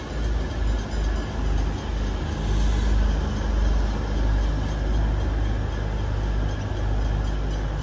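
V/Line VLocity diesel multiple unit passing close by: a loud, steady low rumble of its diesel engines and wheels running on the rails.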